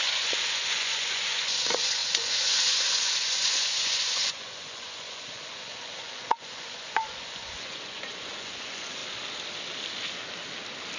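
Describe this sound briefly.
Diced carrots and onion sizzling steadily in a frying pan over a wood fire, with a few small clicks.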